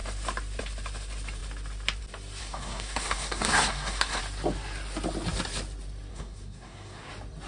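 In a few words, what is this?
plastic bag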